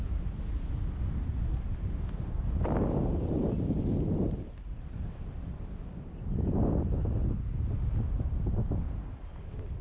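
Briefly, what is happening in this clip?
Wind buffeting the microphone in several loud gusts over a steady wash of moving water.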